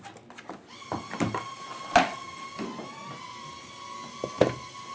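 A cardboard box being opened and handled: flaps and packaging rustling, with a few sharp knocks, the sharpest about two seconds in. A steady high-pitched tone sounds underneath from about a second in.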